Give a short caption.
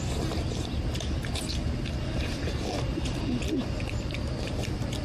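People eating cooked fish with their fingers: scattered short smacks and chewing clicks over a steady low background noise.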